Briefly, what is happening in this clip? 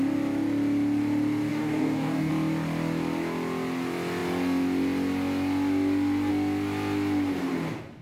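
598-cubic-inch big-block Chevrolet V8 marine engine running on an engine dyno.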